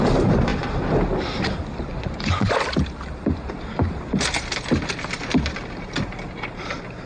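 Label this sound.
sailboat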